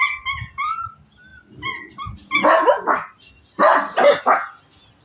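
Small dogs whining in short, high-pitched cries, then breaking into a run of loud, sharp barks from about halfway through, with one last bark near the end.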